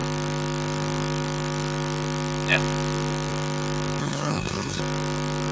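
Steady electrical mains hum, several steady tones layered together, with one brief short sound a little over two and a half seconds in.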